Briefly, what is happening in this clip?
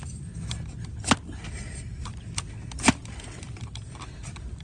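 A wide flat farrier's blade paring a donkey's hoof horn.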